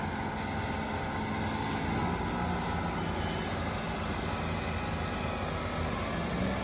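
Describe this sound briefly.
Diesel tractor engine running steadily under heavy load, a deep drone whose pitch shifts up and down a little.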